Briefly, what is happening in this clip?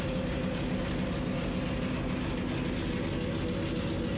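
Steady diesel-engine drone with a deep low hum, a recorded engine-room soundscape played through speakers in a preserved submarine.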